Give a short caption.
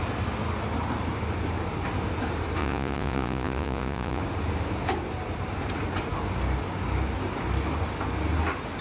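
Diesel engine of heavy earthmoving equipment running.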